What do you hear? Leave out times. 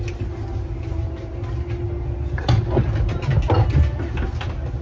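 Kitchen cookware clatter.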